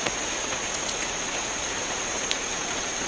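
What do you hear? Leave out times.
Steady rain falling, with scattered drops ticking sharply now and then, over a continuous high-pitched insect drone.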